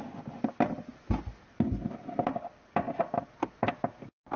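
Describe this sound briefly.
Plastic Littlest Pet Shop figurine tapped and hopped along a tabletop.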